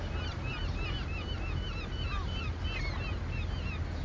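Birds chirping: many short, quick, high notes overlapping in a steady chorus over a low rumble.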